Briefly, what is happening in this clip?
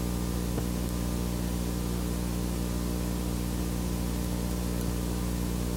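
Steady electrical hum with a stack of overtones, under an even hiss, with no other sound.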